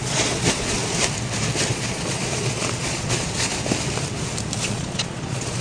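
Dry grass and reeds rustling and crackling, with many irregular small clicks, as someone moves and crouches through them.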